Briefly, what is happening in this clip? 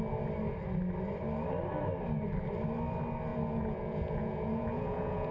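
Yamaha WaveRunner jet ski engine running at speed over the rush of water spray and wind.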